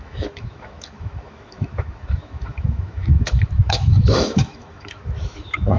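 Close-up, wet chewing and mouth sounds of a person eating rice noodles in a thick curry, with small irregular smacks and clicks. Near the middle comes one short, louder breathy rush of air.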